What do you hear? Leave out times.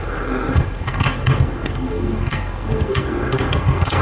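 Lock picking a brass mortise cylinder: a metal pick ticking and scraping against the pins under tension from a pry bar, giving scattered small metallic clicks, with a few louder clicks now and then.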